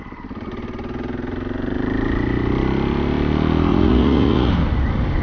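Supermoto motorcycle engine accelerating, its revs climbing steadily for about three seconds, then dropping sharply at a gear change about four and a half seconds in and pulling again at lower revs.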